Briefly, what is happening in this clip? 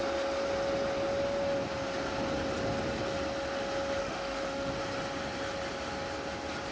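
Tracked launch-and-recovery tractor of an RNLI Shannon-class lifeboat, running as it drives across the beach carrying the boat.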